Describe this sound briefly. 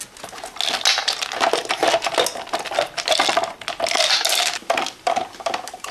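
A corgi crunching dry kibble in several bursts with short pauses between them, along with clicking and rattling from the plastic tubes of the puzzle feeder it is nosing for food.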